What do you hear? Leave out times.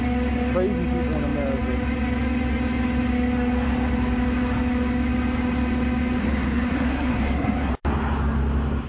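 Tow truck engine idling, a steady hum.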